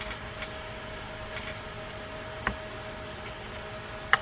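Small clicks and taps of metal and plastic fishing-reel parts being handled and fitted together as a spinning reel's gearbox is reassembled. A few faint ticks come near the start, then a sharper click a little past halfway and another near the end, over a steady faint hum.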